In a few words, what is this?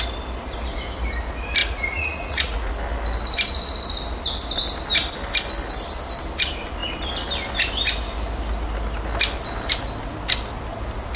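bird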